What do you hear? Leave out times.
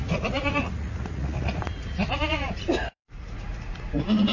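Goat bleating several times in separate calls.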